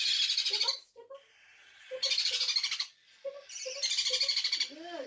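Hand-fed parrot chicks begging with three harsh, rapidly pulsing raspy hisses, each about a second long, with short low notes in between.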